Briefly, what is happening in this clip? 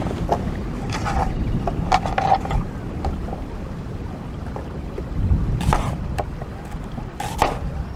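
Knife slicing carrot and onion on a wooden cutting board.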